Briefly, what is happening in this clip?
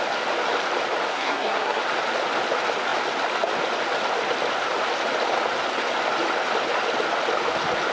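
Water rushing over a dam: a loud, steady, even rush that does not change.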